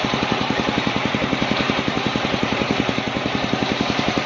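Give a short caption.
Large table-mounted circular saw running at a steady drone while its blade rips soft kapok (randu) wood lengthwise into boards.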